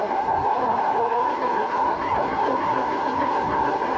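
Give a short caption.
Ultrabest Bheem airless paint sprayer's electric motor and piston pump running.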